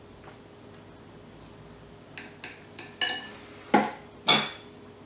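A metal knife and fork clink and scrape against a ceramic plate while cutting a boiled dumpling. About halfway in there is a short run of light clicks with a faint ring, and the two loudest strikes come near the end.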